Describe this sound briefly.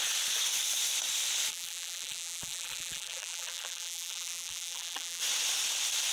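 Marinated chicken pieces sizzling steadily in hot oil in a metal kadai, fried to the stage where the meat has released its oil and turned soft.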